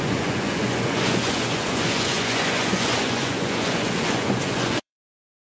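Severe thunderstorm winds blowing hard over the microphone: a loud, steady rushing noise that cuts off suddenly about four and a half seconds in.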